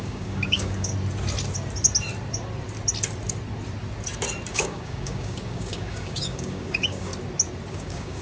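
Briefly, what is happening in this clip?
European goldfinches twittering, with many short, scattered high chirps over a steady low hum.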